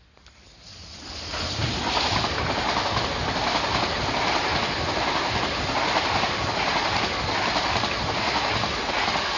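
An LNER Class 800 Azuma train passes close alongside the platform. The running noise of its wheels and carriages builds about half a second in and holds loud and steady. It then fades as the rear cab goes by near the end.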